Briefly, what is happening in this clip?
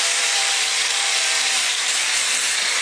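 Handheld electric power tools cutting and sanding a block of red wood, their motors whining steadily.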